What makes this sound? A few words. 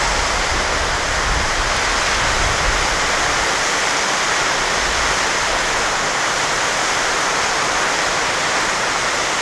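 waterfall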